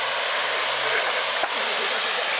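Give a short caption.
Water gushing from a wide-open fire hydrant: a steady, even rush of spray.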